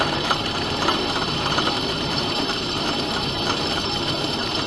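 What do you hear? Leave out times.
Bench drill press running steadily, its motor giving a constant hum with a rattling, vibrating cut as the bit works into a steel part.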